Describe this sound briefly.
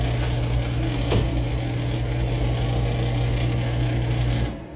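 Steady low mechanical hum of a running electric motor, with a few faint clicks and knocks over it.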